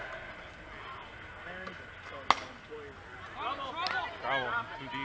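Softball bat hitting a pitched softball: a single sharp crack about two and a half seconds in, followed by several people shouting.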